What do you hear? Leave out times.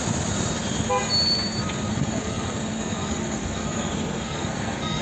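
Diesel earthmoving machinery running steadily, led by a Cat 324D excavator working a load of earth over a dump truck.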